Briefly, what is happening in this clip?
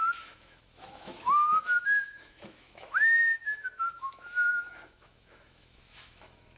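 A man whistling a short tune in three phrases, each opening with an upward slide, with a few knocks and rattles underneath.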